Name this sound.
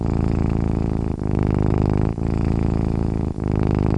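cat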